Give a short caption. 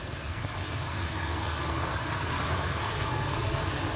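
Twin rear-mounted turbofan engines of a Bombardier CRJ regional jet at taxi power, a steady multi-tone jet whine.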